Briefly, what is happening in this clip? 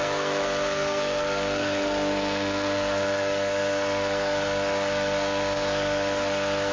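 Copeland two-cylinder reciprocating hermetic compressor, its shell cut open, running on single phase: a loud, steady hum.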